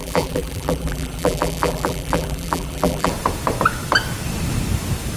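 Dry-erase marker writing on a whiteboard: a quick run of taps and strokes with a few short squeaks as letters are written, stopping about four seconds in.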